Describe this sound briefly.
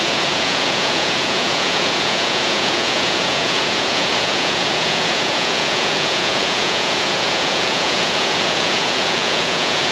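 Liquid-methane rocket engine firing on a test stand, a steady dense rushing noise.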